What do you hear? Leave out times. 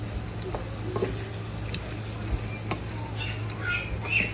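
A spatula stirring prawns in sauce in a frying pan, with scattered light taps and scrapes against the pan over a faint sizzle and a steady low hum.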